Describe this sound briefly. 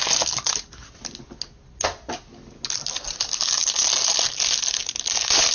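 Packaging crinkling and tearing in bursts as a sealed hockey card box and its foil card packs are opened by hand.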